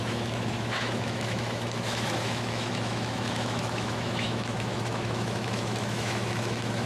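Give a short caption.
Leg of goat sizzling on a charcoal grill, a steady crackle with scattered sharp pops.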